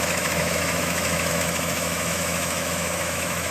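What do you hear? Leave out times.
Kubota DC-105X rice combine harvester running steadily, its diesel engine and threshing machinery working as it cuts rice. The sound fades gradually as the machine moves away.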